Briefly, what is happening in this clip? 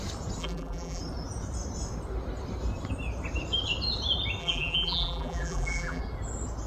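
Birds singing.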